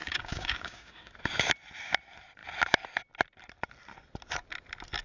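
Close handling noise: rubbing and scraping with many irregular sharp clicks right against the action camera's microphone.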